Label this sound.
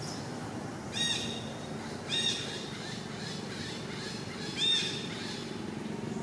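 animal call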